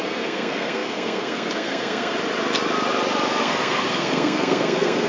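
Steady outdoor background noise with two faint sharp clicks, one just after the start and one about two and a half seconds in.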